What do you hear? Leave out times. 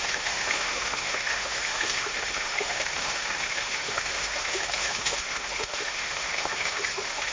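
Creek water trickling and splashing over stones below a small cascade: a steady, even rushing.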